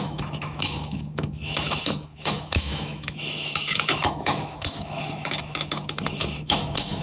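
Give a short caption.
Irregular sharp metallic clicks and taps from a hex key working the stainless cap screws of a lathe collet chuck mount as it is adjusted and tightened to run true.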